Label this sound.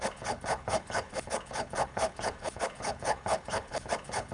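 pencil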